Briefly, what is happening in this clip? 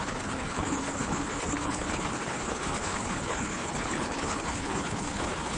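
Suzuki V-Strom 250 motorcycle engine accelerating hard for a top-speed run.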